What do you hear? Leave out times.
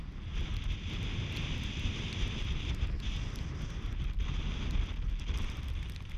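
Wind buffeting an action camera's microphone.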